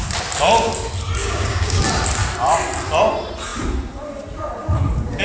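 A man's voice in a large hall, over low thuds and rustling noise.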